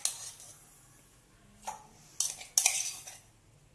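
Metal spoon clinking and scraping against a steel tumbler and glass tumblers while crushed lemon and mint is spooned out. There are a few short knocks, near the start, about two seconds in, and a loudest cluster a little before three seconds.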